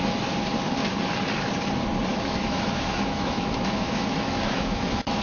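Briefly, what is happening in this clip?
A fire engine's engine running steadily at pumping speed to feed the hose lines, a constant droning hum, over the rushing hiss of hose streams and the burning fire.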